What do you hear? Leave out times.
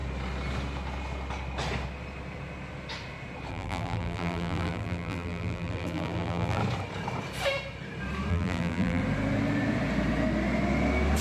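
Garbage truck at work: its diesel engine running and revving, with whines that rise and fall as the truck's machinery works.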